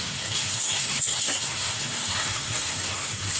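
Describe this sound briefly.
Sweet-and-sour sauce sizzling and bubbling in a non-stick wok while a silicone spatula stirs and scrapes against the pan, with small clicks throughout.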